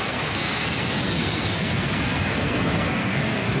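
Four-engine jet airliner in flight: a steady rush of engine noise with a faint thin high whine above it.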